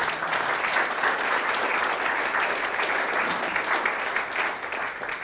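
Applause from an audience: many hands clapping steadily, dying away near the end.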